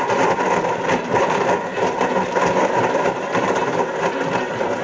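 Blendtec countertop blender running at full power, its motor giving a steady whine over the churn of ice, fruit and milk being blended into a smoothie.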